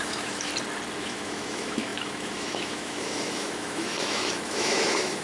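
Pepsi poured slowly from a can into a plastic cup of cola, the carbonation fizzing faintly with small crackling bubble pops; the fizz grows louder about two and a half seconds in.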